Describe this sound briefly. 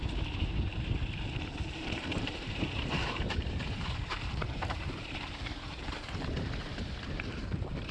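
Mountain bike descending a rough dirt trail at speed: wind rushing over the microphone, a steady noise from the tyres on the ground, and frequent sharp knocks and rattles from the bike over roots and rocks.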